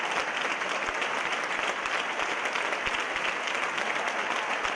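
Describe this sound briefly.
Large audience applauding steadily and at length in a concert hall, with a few voices calling out now and then over the clapping.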